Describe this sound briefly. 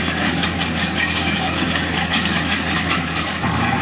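Komatsu D41PX crawler bulldozer's diesel engine running steadily under load as its blade pushes crushed stone.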